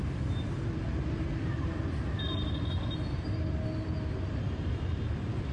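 Steady low rumble of city street traffic on wet roads, with a few faint high tones near the middle.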